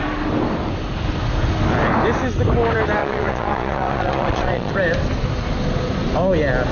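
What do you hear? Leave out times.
Electric go-kart driving, heard from the driver's seat: a steady rumble of tyres and wind, with a motor whine that rises and falls in pitch.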